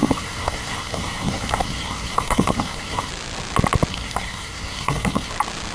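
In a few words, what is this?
footsteps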